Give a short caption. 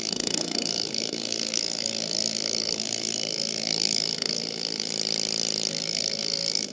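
Opposed-twin two-stroke petrol engine of a large radio-controlled Yak-54 model aeroplane idling steadily on the ground, with a couple of short throttle blips.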